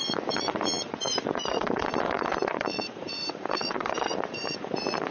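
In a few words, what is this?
variometer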